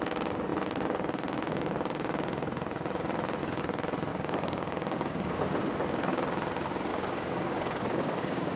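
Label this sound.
tiltrotor aircraft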